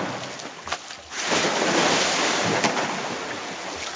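Pool water splashing and churning as a young polar bear thrashes about with a floating plastic canister toy: a sharp splash at the start, then a long, louder surge of splashing through the middle that slowly dies down.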